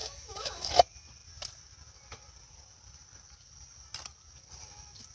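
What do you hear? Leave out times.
Metal profile template and mold on the spindle of a hand-turned cement pot-forming jig.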